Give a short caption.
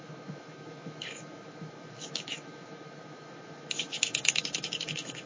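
Metal spoon scraping and clicking against a ceramic bowl, scooping out thick whipped dalgona coffee foam.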